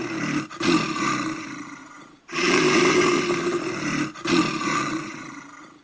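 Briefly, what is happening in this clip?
Brown bear roaring.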